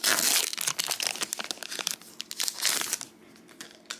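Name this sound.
card pack wrapper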